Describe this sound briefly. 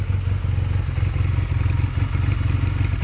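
1985 Honda CM125's twin-cylinder engine idling steadily, freshly started, through its standard silencer with the baffles still in place.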